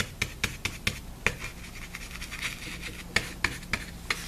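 Stiff bristle paintbrush scratching back and forth in quick strokes, about four or five a second, with a spell of continuous scrubbing in the middle. This is the brush being wiped out to leave it nearly dry for dry-brushing.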